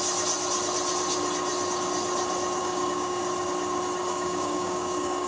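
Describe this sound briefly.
Vintage Karger metal lathe running while a carbide-insert turning tool cuts a 60-degree point on a metal drive centre: a steady machine hum with a hiss of cutting over it. The sound shifts abruptly several times.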